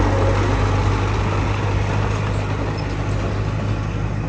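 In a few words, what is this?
diesel engine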